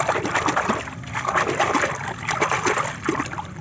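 A hand splashing and swishing a small plastic toy figure in shallow stream water, rinsing mud off it, in several uneven bouts of splashing.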